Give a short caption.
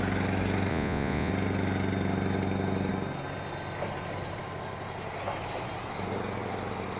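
Scania R500's V8 diesel engine running at a steady cruise, heard from alongside over road and wind noise.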